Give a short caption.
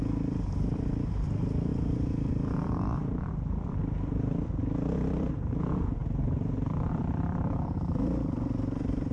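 Dirt bike engine running along a singletrack trail, its note rising and falling with the throttle.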